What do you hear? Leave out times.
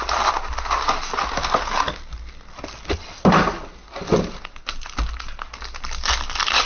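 Plastic shrink-wrap being slit and crinkled off a hockey card box, the cardboard box opened and foil card packs handled.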